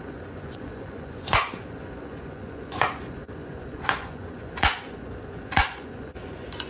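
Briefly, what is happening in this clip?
Kitchen knife chopping strawberries and fresh coconut on a wooden cutting board: about seven separate knife strikes against the board.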